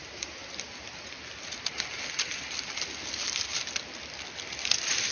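Footsteps on dry leaf litter and twigs, with scattered crackles and snaps that grow louder and closer together near the end.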